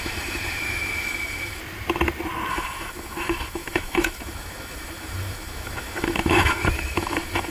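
Steady wind noise buffeting the camera microphone in paraglider flight, with a few sharp knocks about two, four and a half, and almost six and a half seconds in.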